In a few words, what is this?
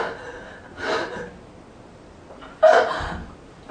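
gasping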